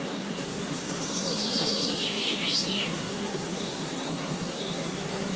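A songbird sings a quick run of short high notes, each sliding downward, about half a second in. A few fainter high calls follow later, over faint steady outdoor background noise.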